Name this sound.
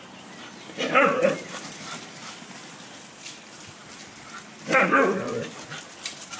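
dog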